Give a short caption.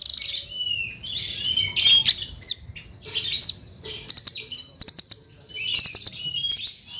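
Blue nuthatch calling: a rapid, continuous series of short, sharp chirps and ticks, with a faint low hum underneath at times.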